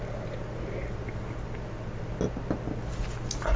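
A man quietly sipping and swallowing beer from a glass over a steady low room hum, with a few faint ticks in the second half. A soft knock near the end as the glass is set down on the bar top.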